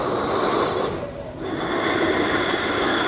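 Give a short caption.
A person breathing slowly and deeply during a held yoga stretch.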